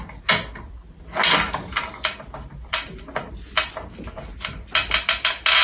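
Manual rail tile cutter being worked on a ceramic tile: a run of sharp clicks and knocks from the cutter's carriage and handle, coming quicker near the end. A louder continuous noise sets in just before the end.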